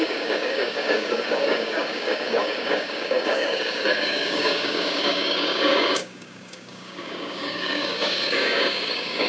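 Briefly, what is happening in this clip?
Radio Shack NOAA weather radio receiver playing the National Weather Service broadcast of an areal flood warning on a weak signal: a voice half buried in hissing static.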